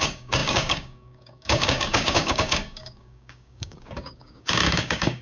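A 1925 AEG Mignon 4 index typewriter being typed quickly, its impression key and type cylinder clacking out characters one after another. The clacking comes in bursts: two short ones, a longer run about one and a half seconds in, a lull with a few faint clicks, then another fast run near the end.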